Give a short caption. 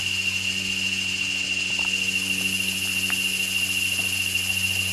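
Steady high-pitched drone of forest insects, with a faint low steady hum underneath and a few faint clicks.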